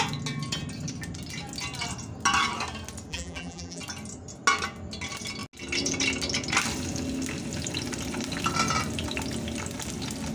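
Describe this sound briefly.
Sliced onions frying in hot oil in a metal pot, sizzling, while a steel ladle stirs and scrapes against the pot in strokes and bursts.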